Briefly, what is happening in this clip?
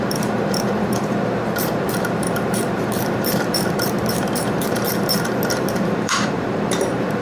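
Small ratchet wrench clicking in runs of quick clicks as it turns the lock nuts off a small engine's connecting-rod cap.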